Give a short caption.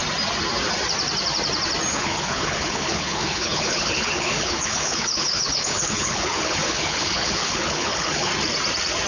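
Steady rushing of river water.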